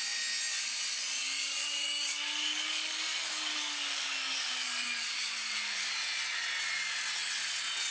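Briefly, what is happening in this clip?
Benchtop table saw running and cutting 3/4-inch plywood, its motor tone dipping and recovering as the wood is fed through the blade.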